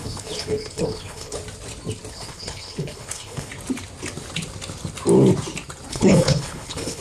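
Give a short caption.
Piglets eating dry crumbled feed from a concrete trough: continual small crunching and smacking of chewing.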